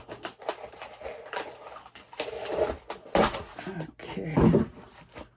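Heavily taped cardboard packaging being worked open by hand: scraping, rustling and tearing of cardboard and packing tape. Two sharp knocks about three and four seconds in.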